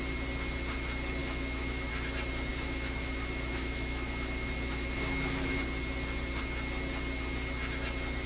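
Steady hum and hiss with a thin, high, steady whine and no distinct events; the deepest part of the hum drops away near the end.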